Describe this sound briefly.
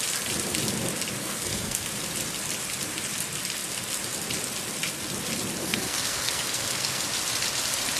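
Heavy rain pouring down in a thunderstorm, a loud, steady, dense hiss, with a few low rumbles of thunder underneath.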